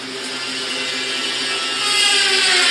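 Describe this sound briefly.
Double-wire fully automatic chain link fence making machine running, a steady motor hum with mechanical whirring.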